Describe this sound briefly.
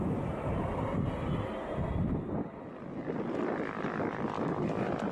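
Airliner engines running.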